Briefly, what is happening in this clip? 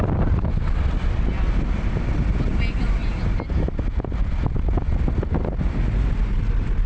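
Two-wheel-drive car driving over soft desert sand dunes: a steady low rumble of engine, tyres and wind.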